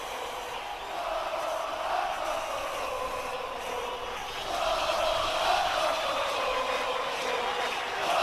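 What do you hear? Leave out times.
Football stadium crowd chanting in unison.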